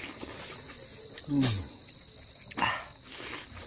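Men eating roast chicken with their hands, over a steady trill of night insects. A loud low grunt falling in pitch comes about one and a half seconds in, and a short loud noisy burst of mouth or breath sound near three seconds.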